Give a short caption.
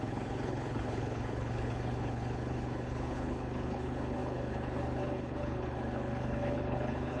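ATV engine running steadily as the quad is ridden along a rough gravel trail.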